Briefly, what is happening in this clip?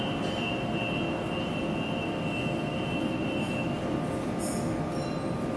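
Two coupled Sydney Trains Millennium (M-set) double-deck electric trains pulling out of a platform: a steady rumble with motor tones.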